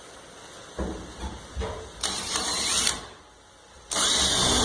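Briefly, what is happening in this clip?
Cordless drill boring a pilot hole through the steel floor of a pickup bed.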